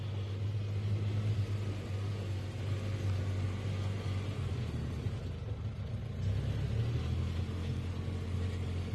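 Side-by-side UTV driving along a gravel track, its engine running with a steady low drone, shifting slightly about six seconds in.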